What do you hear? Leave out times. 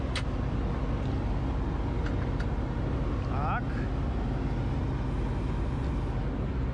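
New Holland CX combine's diesel engine idling steadily, with a couple of sharp metal clicks as the corn header's drive shafts are connected.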